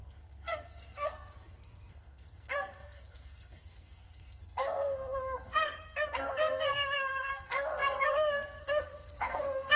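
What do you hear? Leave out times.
Beagles baying on a rabbit's trail.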